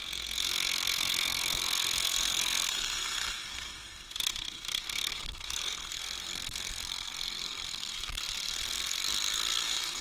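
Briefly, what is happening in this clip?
A minibike's small single-cylinder engine runs hard close to the microphone, easing off and picking up again several times through the turns. Wind rumbles on the microphone at speed.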